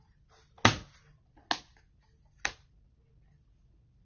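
Three sharp clicks about a second apart from a hand handling a plastic DVD case.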